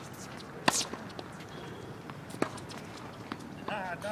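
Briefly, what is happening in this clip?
Tennis balls struck by racquets and bouncing on a hard court during a doubles point.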